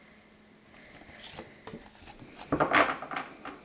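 Tarot cards sliding and rubbing against each other as a card is moved by hand off the top of the deck, a soft rustle followed by a louder swish about three seconds in.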